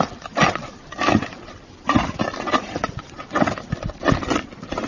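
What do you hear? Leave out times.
German shepherd's paws crunching in packed snow as it walks and moves about, an uneven series of soft crunches and thumps.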